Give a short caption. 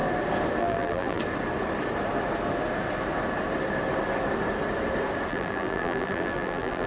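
Small industrial shunting locomotives coupled to a goods van rolling slowly along the track, engine running and wheels on the rails, with a steady high whine throughout.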